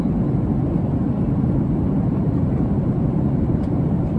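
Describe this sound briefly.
Steady cabin noise inside a Boeing 737-700 in descent: a constant low rush of airflow and CFM56 engine noise.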